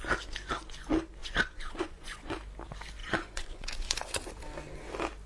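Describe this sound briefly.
Close-miked crunching and chewing of matcha shaved ice: a dense, continuous run of small crisp crunches as mouthfuls of ice are bitten and chewed.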